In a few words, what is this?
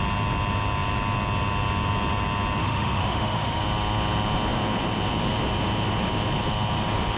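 moped engine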